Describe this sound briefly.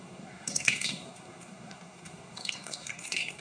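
Water poured into a glass bowl over ice marbles made from frozen water balloons.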